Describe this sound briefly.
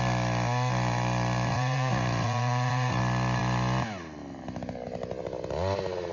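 Takyo TK3P earth auger's 82 cc single-cylinder, air-cooled two-stroke engine running steadily at high revs while the auger bores a planting hole in the soil.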